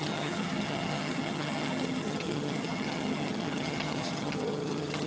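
Cessna 172 rolling out on a grass runway, heard from inside the cabin: a dense, steady rumble and rattle of the wheels and airframe over the turf, with many small knocks from bumps, over the running engine.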